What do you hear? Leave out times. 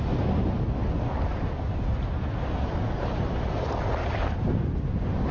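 Wind rushing over the microphone, with skis scraping across packed, groomed snow during a downhill run.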